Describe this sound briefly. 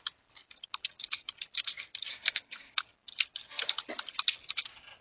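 Computer keyboard typing: quick, irregular runs of keystroke clicks broken by short pauses.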